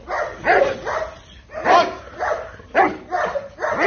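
Muzzled golden retriever barking repeatedly at a man lying on the ground, about two barks a second with a short pause after the first second: guard barking during protection work.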